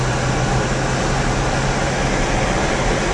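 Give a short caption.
Steady road and engine noise inside a moving car's cabin.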